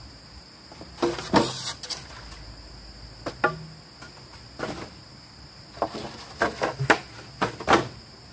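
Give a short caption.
Insects chirring in a steady high drone, with scattered knocks and clattering.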